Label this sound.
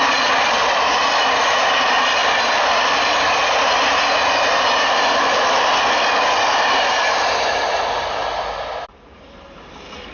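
freight train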